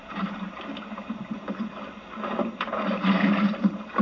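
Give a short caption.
Hand oyster tongs being worked over the side of a boat.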